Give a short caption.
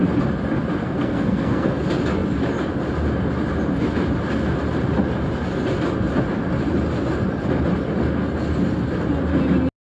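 Metro train running at speed, heard from inside the carriage: a steady rumble of wheels on rails with occasional clacks.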